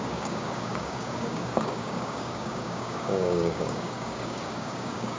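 Steady, even rain-like hiss, with a single sharp click about one and a half seconds in and a short voiced hum in the middle.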